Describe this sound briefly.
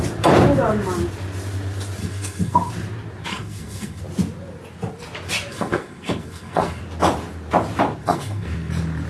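Indistinct talking, not picked up as words.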